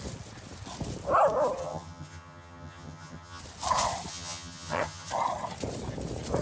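Dogs barking during rough play: several short barks, the loudest about one and a half seconds in, over a steady low rumble.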